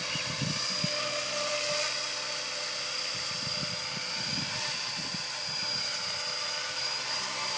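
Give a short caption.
Align T-Rex 550 electric radio-controlled helicopter flying close by: a steady high motor whine over the whirr of its rotor blades.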